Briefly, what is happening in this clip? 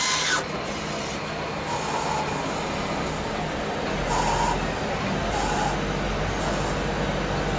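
CNC lathe machining a brass fitting.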